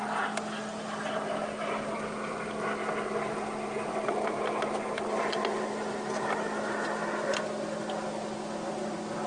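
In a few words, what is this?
wooden toy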